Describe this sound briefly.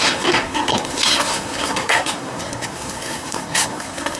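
Scissors snipping thin paper, cutting out a propeller shape: a long run of irregular short snips.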